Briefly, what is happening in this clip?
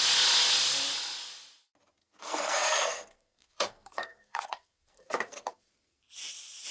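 Workshop abrasive and tool sounds in short cut-together clips.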